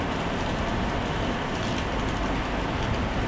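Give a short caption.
Heavy rain falling steadily on wet tiled paving, a dense even hiss with scattered sharper drop ticks.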